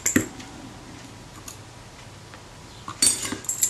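Small metallic clicks and clinks of a small screwdriver and a tiny screw on a camera body's metal top: one sharp click just after the start, then a quick cluster of clinks near the end.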